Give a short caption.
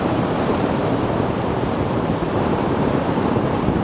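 Steady rush of wind and road noise from a 2002 BMW E46 330Ci cruising at an even pace, with wind buffeting the camera's microphone. No engine note stands out over the noise.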